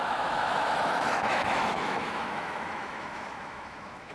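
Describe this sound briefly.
Vehicle noise on a wet road: a minivan's engine and tyres as it drives up and turns into a driveway.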